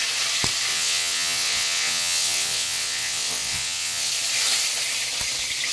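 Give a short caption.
Hilsa fish heads sizzling steadily as they fry in hot oil in a metal kadai, with a few sharp clicks of a metal spatula against the pan as the heads are turned and lifted out.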